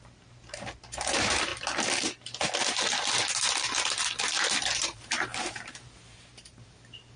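Crinkly rustling of things being handled close to the microphone, starting about half a second in and dying away about five and a half seconds in.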